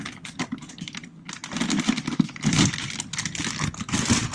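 Plastic bag crinkling and rustling as a new transmission mount is pulled out of it by hand, in a run of quick crackles with busier rustling about two seconds in and again near the end.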